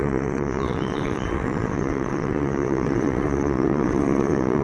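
Distant airliner engine rumble, steady and slowly growing louder as the aircraft approaches, with insects chirping faintly in a pulsing rhythm above it.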